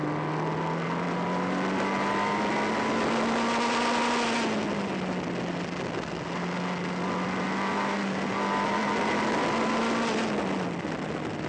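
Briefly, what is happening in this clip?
Formula Ford race car's engine heard onboard at racing speed.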